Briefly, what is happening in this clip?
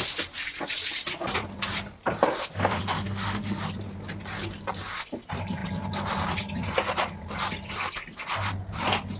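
Stiff brush scrubbing a wet terrazzo floor in rough, rasping strokes.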